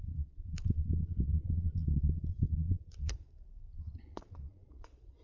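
Spinning reel being wound in: a low rumbling handling noise for about three seconds, then a few sharp clicks.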